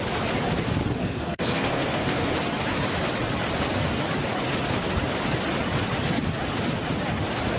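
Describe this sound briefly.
Waterfall: white water pouring over rock, a loud, steady rush with no pitch or rhythm.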